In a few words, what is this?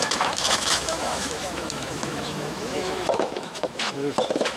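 tennis ball hits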